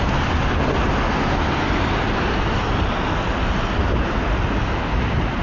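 Steady rushing of a high, fast-flowing river around a wading angler, with a low rumble underneath.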